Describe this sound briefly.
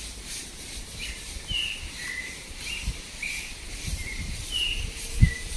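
Field ambience.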